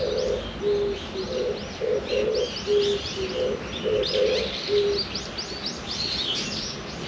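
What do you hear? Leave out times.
Small birds chirping and twittering in short high calls.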